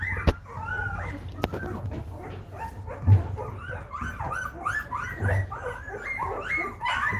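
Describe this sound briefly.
Young Golden Retriever puppies squeaking and whimpering while they nurse, many short high squeals overlapping one another.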